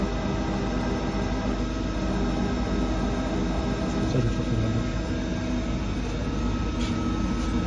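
Akira Seiki 5AX AC650 five-axis CNC machining center running, a steady hum with a thin whine of the drives as the trunnion table and rotary table move. A few faint ticks near the end.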